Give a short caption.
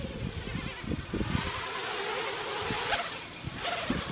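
Multirotor drone's propellers buzzing in flight, a steady wavering hum.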